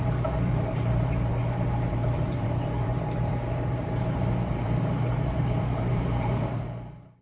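Steady low hum of running machinery in an aquarium room, with a faint higher tone and a light hiss over it; it fades out near the end.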